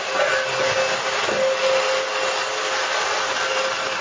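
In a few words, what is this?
electric drill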